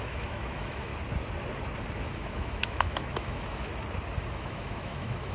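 Steady rush of water in a seal pool, with four sharp clicks in quick succession about three seconds in.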